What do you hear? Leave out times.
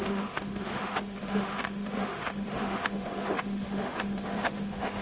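Kinetic sand being cut and scraped with a tool.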